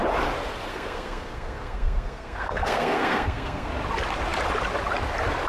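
Killer whales exhaling as they surface in a lead in the sea ice: two rushing blows about three seconds apart, the second longer and louder.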